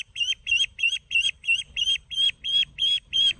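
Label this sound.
duckling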